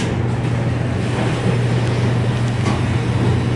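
Commercial stainless-steel dish machine running: a steady motor hum with a hiss like water spraying inside, which comes on with a click just after the start.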